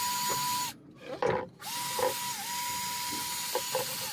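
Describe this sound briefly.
Cordless drill spinning a wire brush against a rusty steel vice part to clean it. The motor whines steadily, dipping in pitch briefly a couple of times.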